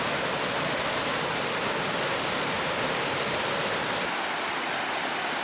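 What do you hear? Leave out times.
Rushing water of a mountain stream and small waterfall cascading over rocks, a steady loud rush.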